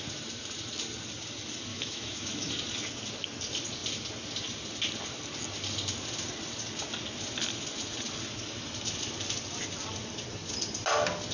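Steady faint sizzle of green plantain slices frying in oil, under small wet clicks of shell-on prawns being cleaned with a knife over a stainless-steel sink. About ten and a half seconds in there is a single sharp metallic clink.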